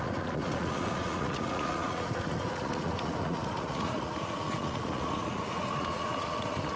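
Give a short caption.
Sur-Ron X electric dirt bike's motor and drivetrain whining while riding.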